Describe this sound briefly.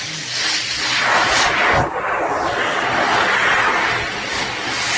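High-velocity dog dryer (water blower) blowing a strong, steady rush of air through its hose and nozzle, the hiss swelling and dipping as the nozzle moves over the dog's wet leg fur.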